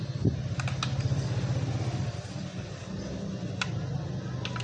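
A steady low engine-like hum, with a thump about half a second in and a few light clicks as an LED headlight bulb and its rubber cover are pressed into a plastic motorcycle headlight housing by hand.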